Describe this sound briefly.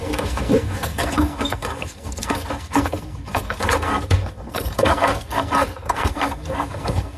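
Irregular clinks, knocks and rubbing of tools and small plumbing parts being handled under a sink.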